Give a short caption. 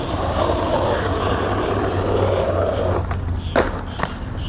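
Skateboard wheels rolling on concrete.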